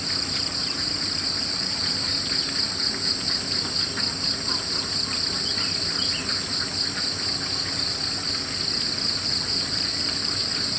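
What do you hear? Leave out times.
Steady chorus of insects: a continuous high-pitched shrill with a very fast pulse.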